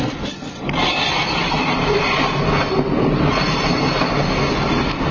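A 1967 Volkswagen Beetle's air-cooled engine running as the car drives, with road noise, heard from inside the cabin.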